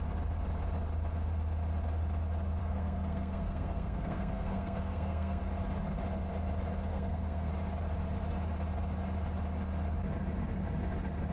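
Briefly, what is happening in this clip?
TL Ultralight Stream microlight's engine and propeller at takeoff power, heard from inside the cockpit.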